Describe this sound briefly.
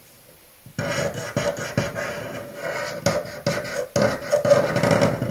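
A red pencil scratching across a sheet of paper on a wooden table top while drawing.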